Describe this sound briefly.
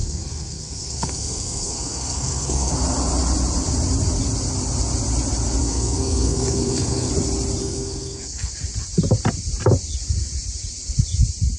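Insects chirring steadily at a high pitch, with a few sharp knocks of a knife on a wooden cutting board.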